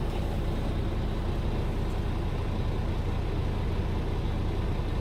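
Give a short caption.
Scania G480 truck's diesel engine idling steadily, heard from inside the cab.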